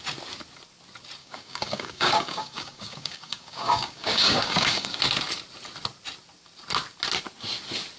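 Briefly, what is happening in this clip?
Irregular rustling, crinkling and light clicks of handling: a car wiring harness with plastic connectors and instrument gauges being picked up and moved about, mixed with the rustle of a leather jacket.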